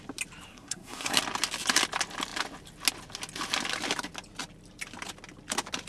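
Irregular crinkling and crackling of plastic packaging: a chip bag and a plastic water bottle being handled.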